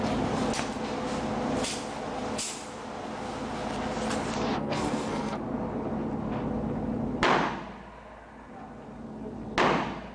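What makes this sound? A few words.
revolver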